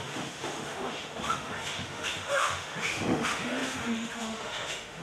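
Indistinct voices talking quietly in a meeting hall, with a few brief knocks or rustles.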